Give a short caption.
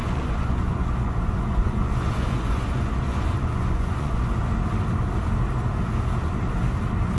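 Steady low rumble of a car driving, heard from inside the cabin: tyre noise on rough asphalt mixed with the engine, holding even throughout.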